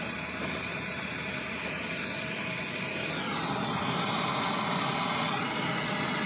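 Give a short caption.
Gas brazing torch burning with a steady hiss while copper refrigerant pipe joints of an air-conditioner are brazed, its tone shifting slightly a few times.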